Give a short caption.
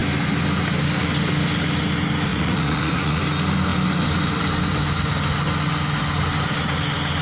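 Crawler bulldozer's diesel engine running steadily, with a low hum.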